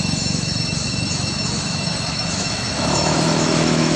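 A motor engine hums low and steady, growing louder about two and a half seconds in as it comes closer. Behind it runs a constant high insect drone with short repeated chirps.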